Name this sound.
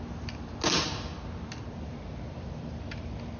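BB gun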